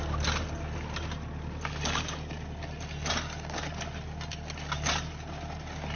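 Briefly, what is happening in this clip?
Tractor engine running steadily while a tractor-mounted sensor-arm vineyard hoe with a three-disc attachment works the soil, its metal frame and discs clattering and clicking irregularly.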